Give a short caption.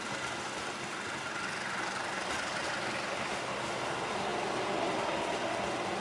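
Diesel-electric locomotive hauling a passenger train passes close by on the adjacent track.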